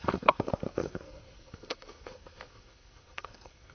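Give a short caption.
Handling noise from a camera being lowered into shallow lake water among weeds.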